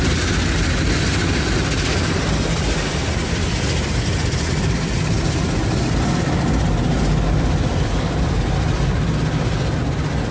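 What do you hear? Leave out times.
Automatic tunnel car wash heard from inside the car: water jets spraying on the glass and body while spinning cloth brushes rub and slap over the car, a loud steady rumble.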